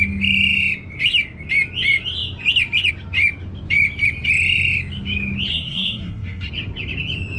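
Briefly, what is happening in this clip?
Orange-headed thrush singing loud, rapid, varied warbling phrases in long bouts.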